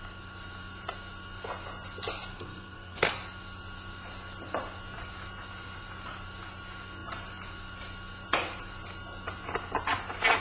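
Scattered light clicks and taps of a screwdriver and small parts being handled on an open laptop's plastic underside and a wooden desk, over a steady faint hum and hiss.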